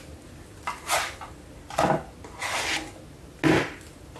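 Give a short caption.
Nylon spatula scraping across a nonstick granite-coated frying pan as it slides under pancakes and flips them: a series of short scrapes.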